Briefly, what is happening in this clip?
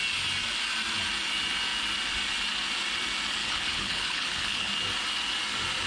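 Pigs squealing and grunting.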